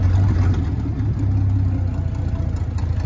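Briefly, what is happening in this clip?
1924 Maxim fire engine's Buda inline-six flathead engine running while the truck drives slowly.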